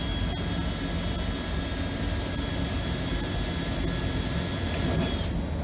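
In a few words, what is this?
motor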